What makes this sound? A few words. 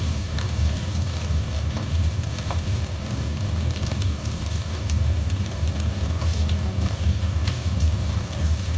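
frying food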